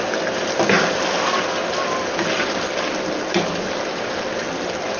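Chicken pieces sizzling in hot oil in a frying pan as they are stirred, with a steady hiss. The utensil knocks against the pan twice, about a second in and more sharply near the middle.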